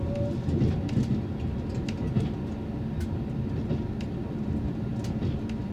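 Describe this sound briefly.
Diesel express train running at speed, heard from inside the driver's cab: a steady rumble of engine and wheels on rail, with scattered clicks and knocks.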